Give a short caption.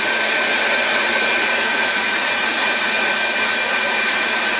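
Thunderoos ESC cooling fan spinning at full speed: a steady high whine over a strong rush of air.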